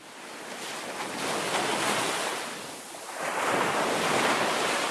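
Ocean surf: waves washing in, two swells of rushing water, the second a little louder, fading out at the end.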